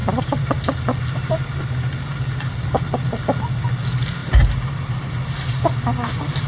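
Backyard hens clucking softly in short, scattered calls while they forage, over a steady low hum. About four and a half seconds in there is a single sudden low thump.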